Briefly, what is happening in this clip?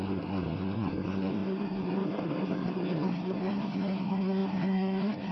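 John Deere riding lawn tractor running steadily as it is driven across a lawn.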